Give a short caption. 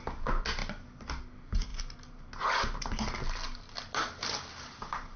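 Foil trading-card pack wrappers being torn open and crinkled: several bursts of ripping and crumpling wrapper.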